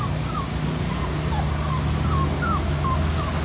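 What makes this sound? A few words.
puppy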